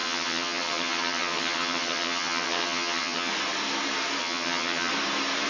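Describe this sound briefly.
Fiber laser engraver running: a steady fan whir with constant low hum tones and no change in pitch.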